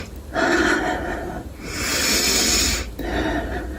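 A woman breathing slowly and deeply in and out, faint. Each breath lasts about a second.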